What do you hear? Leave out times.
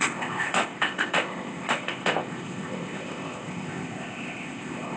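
Metal spatula clacking and scraping on a hibachi teppan griddle, with a low sizzle of food frying underneath.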